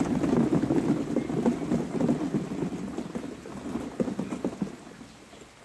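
Cherry tomatoes poured from a plastic bucket into a cardboard box: a dense patter of small fruit landing on the cardboard and on each other. It is heaviest at the start and thins out over about five seconds as the bucket empties.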